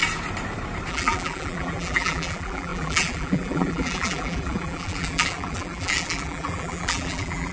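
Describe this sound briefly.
A fishing boat's engine running steadily at low revs while the boat is moored, with irregular sharp clicks and knocks over it.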